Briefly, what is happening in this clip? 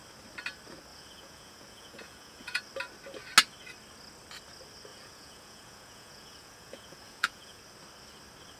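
Spoons and forks clinking and scraping against plates and a serving pan as food is dished out and eaten, in scattered sharp clinks that come in small clusters. A steady high insect drone goes on underneath.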